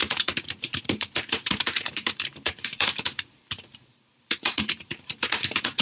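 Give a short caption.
Typing on a computer keyboard: quick runs of key clicks.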